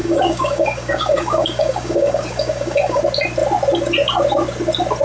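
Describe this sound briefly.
Aquarium water bubbling and gurgling continuously, with small scattered pops, over a low steady hum.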